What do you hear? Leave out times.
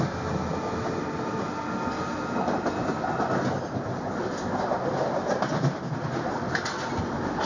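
London Underground 1996 Tube Stock train heard from inside the carriage as it accelerates.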